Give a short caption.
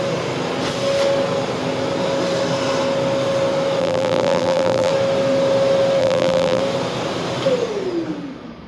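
Vacuum cleaner running steadily with a high whine as its hose nozzle is worked around.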